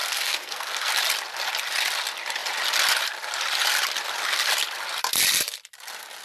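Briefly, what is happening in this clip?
Live undulated surf clams being scrubbed by hand in a plastic basin of water: shells clattering and grinding against one another with water sloshing, in several spells broken by short pauses.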